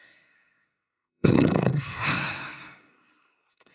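A woman's long, heavy sigh blown into a close-up microphone. It comes in suddenly about one and a half seconds in and trails off over the next second and a half, with a faint breath before it.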